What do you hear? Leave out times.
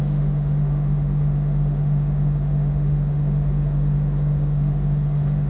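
A steady low hum with a faint rumble beneath it, unchanging throughout.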